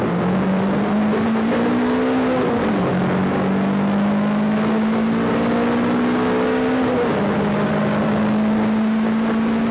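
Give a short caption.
Race car engine running hard at high revs, heard from inside its stripped, roll-caged cabin.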